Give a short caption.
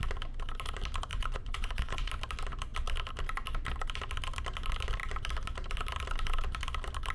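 Continuous fast typing on an Idobao ID80 75% mechanical keyboard fitted with lubed Cherry MX Black linear switches and PBT keycaps: a dense, steady run of key clacks.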